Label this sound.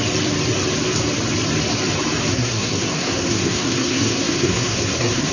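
shower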